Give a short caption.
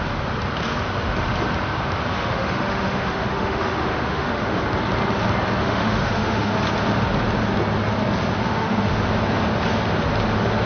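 Diesel engines of a log loader and a grapple skidder working, growing louder as the skidder drives closer, with scattered knocks and clanks.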